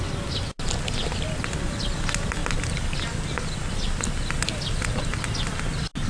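Wood fire crackling with scattered sharp pops over a low steady rumble, under a clay pot of broth on the boil. The sound cuts out for an instant twice.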